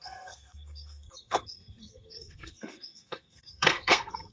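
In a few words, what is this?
bird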